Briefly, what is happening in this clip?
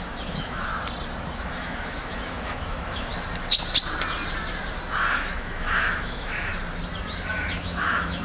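Small birds chirping and singing over a steady low hiss.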